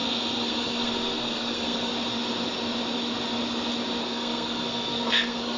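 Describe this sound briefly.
TIG welding arc on stainless steel, a steady hiss with a low hum, as a fitting is fused.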